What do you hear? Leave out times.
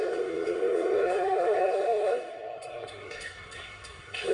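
Steam locomotive's whistle blowing for a grade crossing: a chord of several steady notes, sounded as three long blasts, two short toots and a last long blast that carries on.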